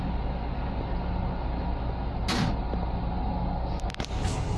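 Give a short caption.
Steady low hum and rumble of a Metro-North M8 railcar, heard inside its small restroom, with a few short knocks and clicks.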